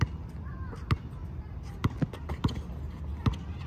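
Basketball being dribbled on a hard outdoor court: six sharp bounces at an uneven pace, about one a second, with a quicker pair about two seconds in.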